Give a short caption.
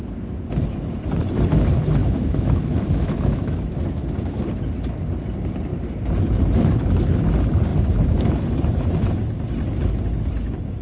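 City bus running along the road: engine rumble and road noise from inside the bus.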